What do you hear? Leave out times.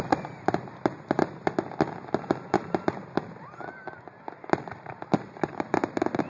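Fireworks grand finale.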